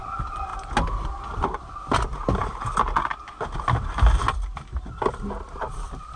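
Rummaging in a pickup truck's cab and glove box for shotgun shells: a scattered run of clicks, knocks and rattles from things being handled and moved, over a steady high tone.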